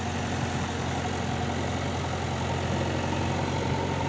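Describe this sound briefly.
Diesel engines running steadily, led by a JCB backhoe loader at work. Its note rises and falls a few times as it pushes soil and lifts its loaded front bucket.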